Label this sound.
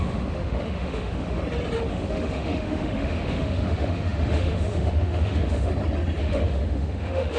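freight train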